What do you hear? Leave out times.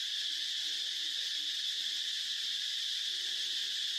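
Insect chorus: a steady, unbroken high-pitched drone.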